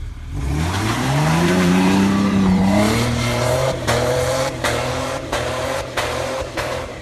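Jeep Wrangler engine revving hard as it pulls away and ploughs through deep snow, its big mud tyres spinning and throwing snow. The engine note climbs over about a second, holds high, then dips briefly about five times as the tyres fight for grip.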